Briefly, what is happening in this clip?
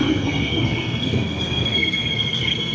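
Steel wheels of a passenger train squealing in a steady high two-note whine over the rumble of the running coaches.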